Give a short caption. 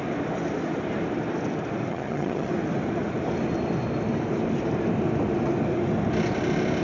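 City bus running through a road tunnel, heard from on board: a steady drone of engine and tyre noise.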